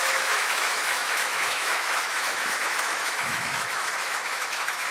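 Audience applauding: many people clapping together steadily, easing off slightly near the end.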